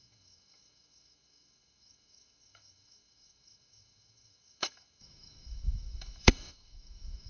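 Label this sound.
bow and arrow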